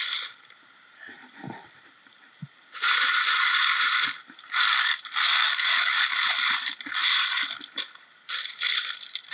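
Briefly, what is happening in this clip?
Gravel and small stones rattling and scraping as they are worked by hand.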